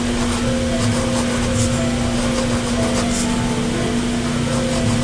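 Ink pen scratching on sketchbook paper in short, faint hatching strokes, over a steady low hum.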